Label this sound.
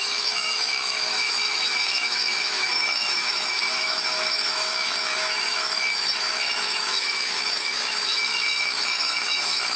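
angle grinder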